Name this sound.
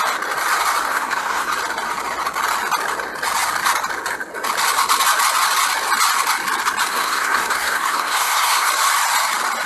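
wind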